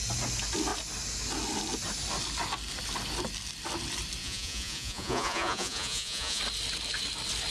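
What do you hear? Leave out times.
Water spraying onto a car to soak it before soaping, a steady hiss.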